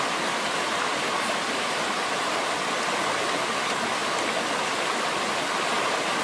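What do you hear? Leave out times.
Steady rushing of a shallow, rocky stream, its water running over stones.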